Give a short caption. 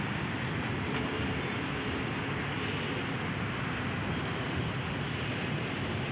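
Steady, loud road and traffic noise heard from a moving vehicle driving through an underpass in city traffic.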